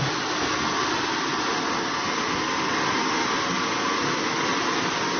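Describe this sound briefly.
Handheld hair dryer blowing steadily on short, keratin-treated hair during blow-drying.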